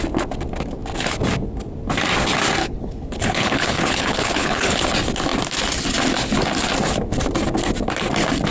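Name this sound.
fabric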